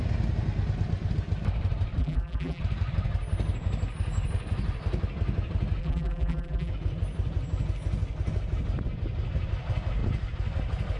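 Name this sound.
motorcycle engine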